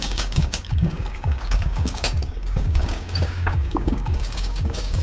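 Footsteps crunching and scuffing on loose stones in a narrow cave crack, with gear and clothing scraping against the rock walls, as an irregular run of small clicks and knocks.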